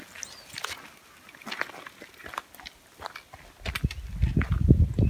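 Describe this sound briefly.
Footsteps crunching on a gravel path.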